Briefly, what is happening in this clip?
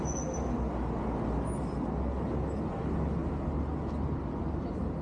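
Road traffic on a busy street: a steady noise of vehicle engines and tyres.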